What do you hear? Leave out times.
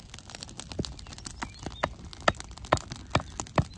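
Dry grass and twigs crackling and snapping as an open fire catches.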